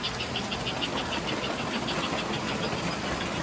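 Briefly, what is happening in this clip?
Several O gauge three-rail model trains running together: a steady whir and rumble of their electric motors and wheels rolling over the track.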